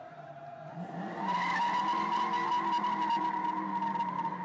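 Car tyres squealing in one long, steady screech that starts about a second in, with the car's engine note running underneath: the tyres are spinning hard on the road.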